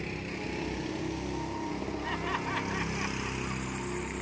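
Go-karts' small petrol engines running as the karts drive round the track, growing louder around the middle as one kart passes close by.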